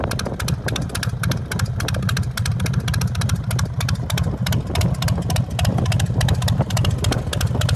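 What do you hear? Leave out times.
The 2005 Big Dog chopper's carbureted 117 cubic inch S&S V-twin running through its Paul Yaffe 2-into-1 SuperTrapp exhaust, a deep, rapid, steady pulse of firing strokes.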